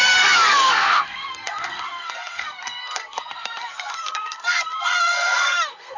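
Girls screaming and shouting in celebration of a goal. One loud, high scream about a second long comes first, then overlapping excited shouts and chatter with small knocks and bumps, and another high cry near the end.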